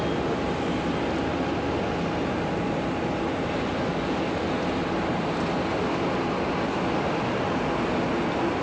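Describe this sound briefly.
Boeing 747 jumbo jet's four turbofan engines running as it taxis.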